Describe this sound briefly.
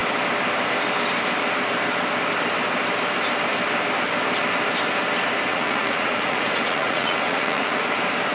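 Choshi Electric Railway set 2001 electric train standing still at the platform, its onboard equipment giving a steady hum and hiss, with a few faint clicks.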